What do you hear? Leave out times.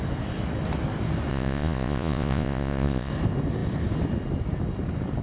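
Douglas TA-4 Skyhawk's jet engine running during a taxi: a steady roar with a high whine.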